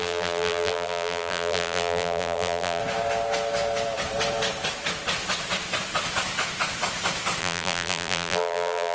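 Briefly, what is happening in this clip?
Steam locomotive's whistle, several notes sounding together, blowing a long blast that wavers in pitch.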